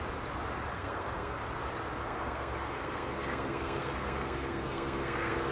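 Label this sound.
insects, jet engine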